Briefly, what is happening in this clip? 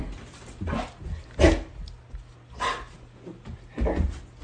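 Husky barking in about ten short, sharp calls at irregular intervals, over a steady low hum.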